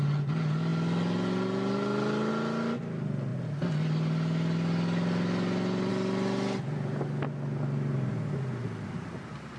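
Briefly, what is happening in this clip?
A 1988 Ford Mustang GT's 5.0 (302) V8, with no exhaust past the catalytic converters, heard from inside the cabin as it accelerates hard through the gears of its five-speed manual.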